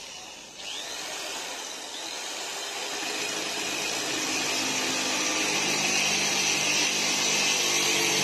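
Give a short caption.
Corded electric drill with a 2-inch core bit grinding a hole through a sheet of glass: a steady motor whine under a gritty, hissing grind.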